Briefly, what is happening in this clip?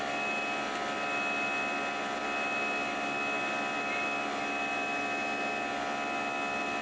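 Airbus A320-200 jet engines and airflow heard inside the passenger cabin during the climb after takeoff: a steady rush of noise with several fixed high tones running over it.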